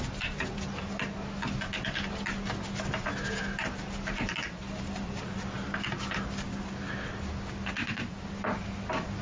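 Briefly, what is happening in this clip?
Bristle brush scrubbing the oily gears, shafts and drum of an old Hasler Bern railway speedometer mechanism: a faint, irregular run of scratches and small clicks as the bristles rake over metal teeth and edges, over a steady low hum.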